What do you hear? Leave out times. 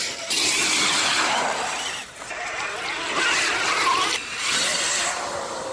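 Radio-controlled monster truck driving through mud and puddles: its motor whines in several bursts of throttle while the tyres churn and splash through wet mud.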